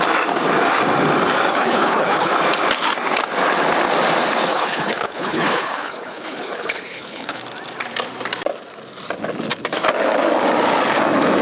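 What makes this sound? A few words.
skateboard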